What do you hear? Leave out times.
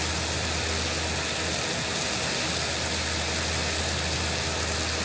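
Case IH Optum 300 tractor running steadily under load, driving a set of Krone triple disc mowers as it cuts alfalfa. A low, even drone with a layer of steady higher mechanical hum from the mowers.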